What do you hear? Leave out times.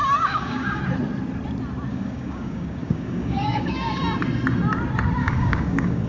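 Players shouting short calls to one another on the pitch during open play of a women's soccer match, over steady outdoor noise.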